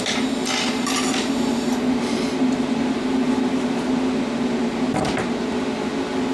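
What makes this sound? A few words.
TIG welder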